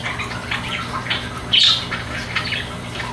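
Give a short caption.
House sparrows chirping: short, sharp chirps at irregular intervals throughout, some coming in quick clusters.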